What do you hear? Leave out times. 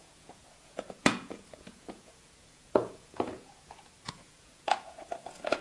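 Hard plastic storage boxes being handled on a tabletop: lids fitted on and pulled off, and boxes knocked together and set down.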